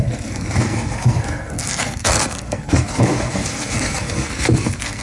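Plastic packaging crinkling and rustling as items are handled and unwrapped, with a few sharper crackles, the loudest about two seconds in.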